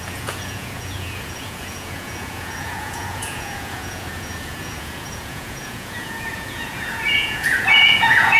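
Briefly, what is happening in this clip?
A songbird singing close by in phrases of fast repeated chirps, ending in a few falling notes, over faint background birdsong.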